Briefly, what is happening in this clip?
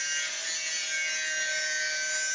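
Hand-held angle grinder with a cutting disc cutting stainless steel square tube: a steady motor whine under a harsh metal-cutting hiss.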